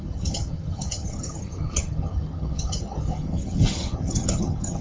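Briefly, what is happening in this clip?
Computer keyboard typing: faint, irregular runs of keystrokes with short pauses between them.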